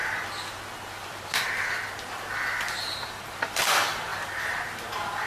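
Budgies chirping softly, short calls about once a second, with a sharp click a little under one and a half seconds in and a louder brief scratchy burst about three and a half seconds in.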